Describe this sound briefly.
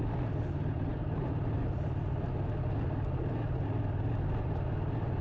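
KTM 790 Adventure R motorcycle's parallel-twin engine running steadily while riding, with a constant low hum.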